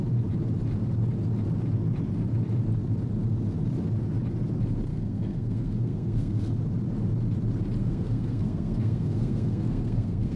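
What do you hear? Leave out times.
Steady low rumble inside the cabin of an Airbus A330-200 taxiing: the engines at low thrust and the landing gear rolling on the taxiway.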